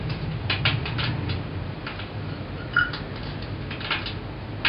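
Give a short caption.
Light, scattered ticks and clicks of crushed walnut pieces being sprinkled by hand onto kabocha squash slices on a metal baking tray, one or two with a brief ringing clink, over a low steady hum.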